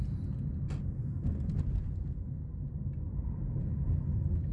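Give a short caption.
Steady low rumble of a car's engine and tyres on the road, heard from inside the moving car's cabin.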